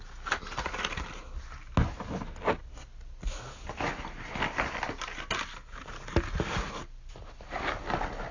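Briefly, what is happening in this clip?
Fireworks' packaging crinkling and rustling as the fireworks are handled and set down in a row.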